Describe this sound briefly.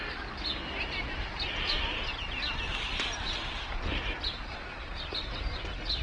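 Small birds chirping in the trees, many short high chirps repeating throughout, over a steady low rumble.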